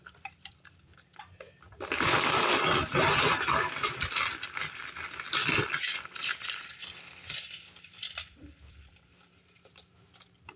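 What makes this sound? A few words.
potato chips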